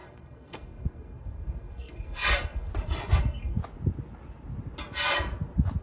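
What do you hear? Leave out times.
Metal spatula scraping across the steel top of a flat-top griddle as pancakes are flipped.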